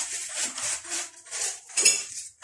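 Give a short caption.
Clattering and knocking of plastic storage baskets, containers and food packets being moved around and set down on a pantry shelf, in a few separate bouts.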